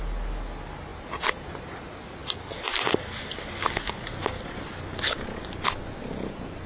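Handling noise from a phone brought up against a cat's fur: a scatter of sharp clicks and knocks, with a cluster of them about three seconds in.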